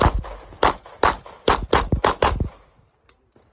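About nine 9mm pistol shots fired in quick pairs over less than three seconds, stopping about two and a half seconds in.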